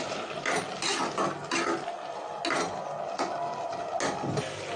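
Steel spatula scraping and knocking against a metal pressure cooker pot while stirring thick carrot halwa, about eight irregular strokes.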